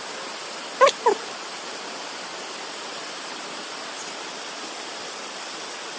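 Steady hiss with a brief two-note animal call about a second in, the second note lower.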